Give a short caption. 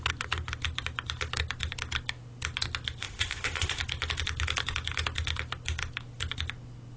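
Space65 custom mechanical keyboard with lubed Tealios V2 linear switches, GMK ABS keycaps and a carbon fibre plate, typed fast on a desk mat.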